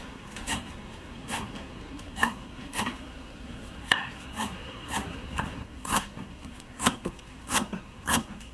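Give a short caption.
Cleaver slicing lemongrass thinly on a wooden chopping board.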